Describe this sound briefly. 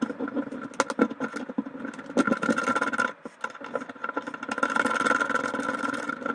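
Sped-up handling sounds: rapid small clicks and scrapes as a steel 14mm negative thread adapter is screwed onto an airsoft AK's outer barrel, over a steady high hum.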